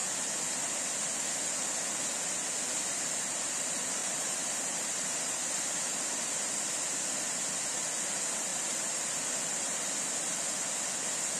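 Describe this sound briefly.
Creek rapids: white water pouring steadily over a fallen log and rocks, an unbroken rush of water noise.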